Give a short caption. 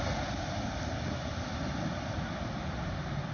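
Airbus A330's twin jet engines at takeoff thrust as it rolls, lifts off and climbs away.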